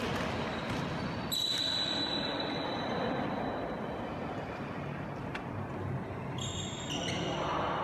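Sounds of a badminton game in a large echoing hall between rallies: a sharp sound about one and a half seconds in with a high ringing tone that fades slowly, then two shorter high-pitched rings near the end, over a steady low background noise.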